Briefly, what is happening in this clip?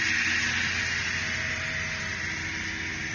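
Sliding-table panel saw running with a steady whine.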